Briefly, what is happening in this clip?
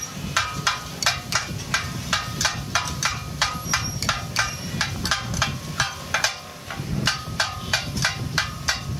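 Katakat chopping.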